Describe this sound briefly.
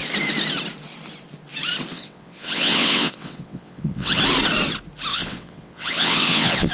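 Axial UTB18 Capra mini crawler's electric motor and gear drivetrain whining in repeated bursts of throttle, running on a 3S battery, its pitch rising and falling as it revs, with tyres churning through snow.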